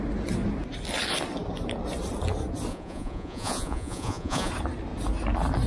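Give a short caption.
Irregular handling noise: rustles and short scrapes.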